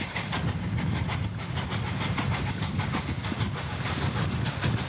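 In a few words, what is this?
steam locomotive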